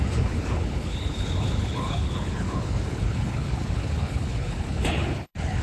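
Steady road traffic noise from a busy city street, a continuous rumble of engines and tyres with faint voices mixed in. It breaks off abruptly near the end.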